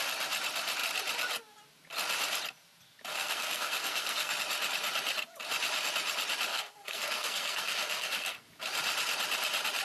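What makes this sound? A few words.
sewing machine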